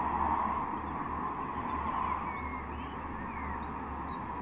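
A few short, faint bird chirps over a steady rushing background noise.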